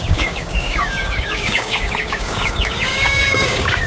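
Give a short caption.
A flock of young pullets clucking and peeping as they are hand-fed, many short calls overlapping.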